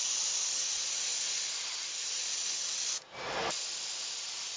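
Siphon-feed airbrush spraying paint with a steady high hiss of air. The hiss cuts out for about half a second a little after three seconds in, with a short soft rustle in the gap, then resumes.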